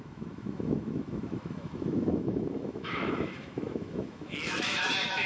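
Wind buffeting the microphone throughout, then people's voices shouting from about three seconds in, rising to a sustained wavering shout near the end.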